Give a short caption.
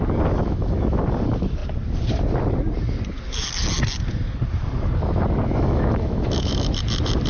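Wind buffeting the microphone, a steady low rumble, with four short runs of rapid high-pitched clicking.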